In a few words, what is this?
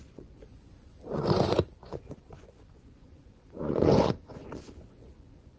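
stress ball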